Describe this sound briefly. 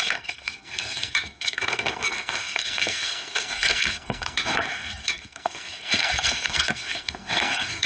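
Cardstock being folded along its score lines and creased with a bone folder: repeated scraping swishes of the folder rubbing over the paper, broken by sharp clicks and taps of card and tool on the cutting mat.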